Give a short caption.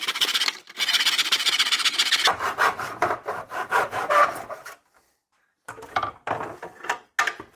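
Handsaw cutting through a wooden 1x2 held in a plastic miter box.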